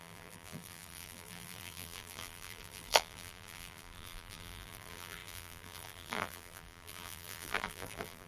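Kitchen cleaning at a countertop and sink: one sharp knock about three seconds in, then a few light knocks and clatters near the end, over a low steady hum.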